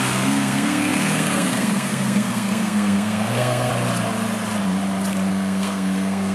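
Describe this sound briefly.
Lamborghini Aventador's 6.5-litre naturally aspirated V12 running at low speed in traffic.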